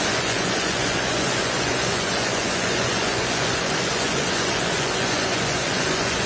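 Steady hiss of background noise, even throughout, with no distinct events.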